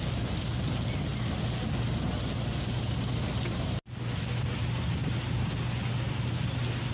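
Steady drone of a river taxi boat's motor under way, with water rushing along the hull and wind on the microphone. The sound drops out for an instant a little over three and a half seconds in, then carries on as before.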